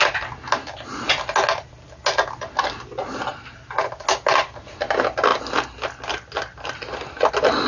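Small screwdriver turning screws out of the back of a plastic analog multimeter case, with irregular small clicks and scrapes as the driver and case are handled.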